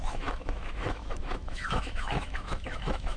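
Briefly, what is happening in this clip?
Frozen milk ice being bitten and chewed: a dense, continuous run of crisp crunches and crackles.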